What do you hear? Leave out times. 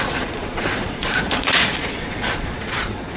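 Cloth rubbing leather balm into a small leather strap: soft scrubbing with a few scattered sharp taps.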